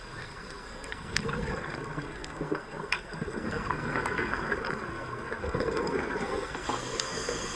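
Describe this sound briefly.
Scuba diver breathing through a regulator, heard through a GoPro camera's underwater housing.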